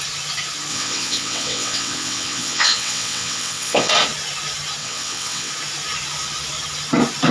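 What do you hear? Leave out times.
Pots, wok and utensils clinking and knocking while cooking.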